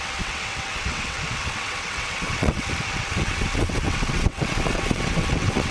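Fairchild J44-R-24 turbojet running with a steady rushing roar and a faint steady whine. From about two and a half seconds in, an irregular low rumble joins it, with a momentary break about four seconds in.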